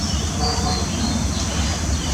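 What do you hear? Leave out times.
Outdoor ambience.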